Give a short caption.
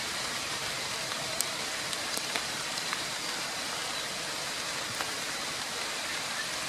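Steady rain falling, with scattered sharp ticks throughout.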